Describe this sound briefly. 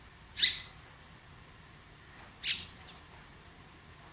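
Common mynas calling.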